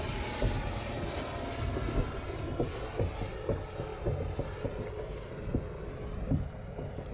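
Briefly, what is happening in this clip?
Wind buffeting the microphone on open water, with scattered knocks from fishing gear against a kayak.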